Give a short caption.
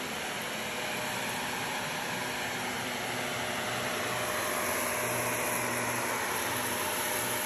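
Shark upright vacuum cleaner running steadily as it is pushed over carpet.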